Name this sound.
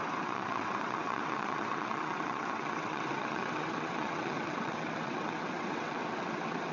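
bus engine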